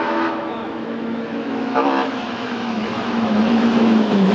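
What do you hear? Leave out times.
BMW M3 E30 hillclimb race car's engine running hard under load.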